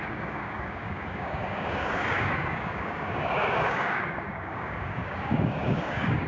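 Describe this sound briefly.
Road traffic noise as SUVs and other vehicles drive past.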